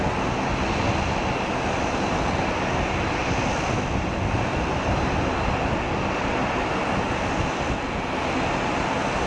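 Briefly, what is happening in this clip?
Jet engines of a Boeing 767-200F freighter on final approach: a steady, even rush of engine noise.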